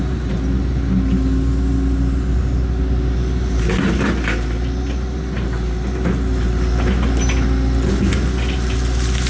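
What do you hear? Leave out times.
Cat 314 excavator's diesel engine running steadily while the machine works, with sharp cracks and knocks from the bucket clearing brush and trees.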